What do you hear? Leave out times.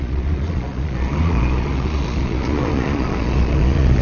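Heavy diesel truck engines running.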